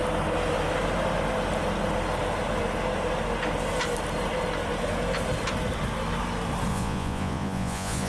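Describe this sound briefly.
Diesel engine of a large articulated four-wheel-drive tractor running steadily as it pulls away with a lifted reversible plough, growing slightly fainter.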